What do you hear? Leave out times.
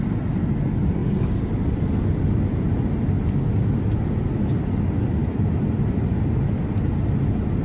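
Steady low rumble of an airliner's cabin in flight, the constant noise of engines and rushing air, with a few faint clicks here and there.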